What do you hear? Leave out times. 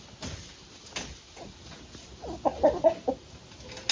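Chickens clucking.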